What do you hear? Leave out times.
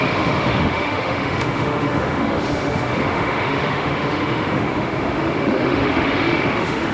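Twin Pratt & Whitney PT6A turboprops of a Beechcraft Super King Air at takeoff power, the propellers buzzing steadily over a high turbine whine, as the plane accelerates down the runway.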